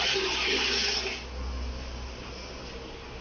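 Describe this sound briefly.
Floor cloth being dunked and wrung out in a plastic bucket of water.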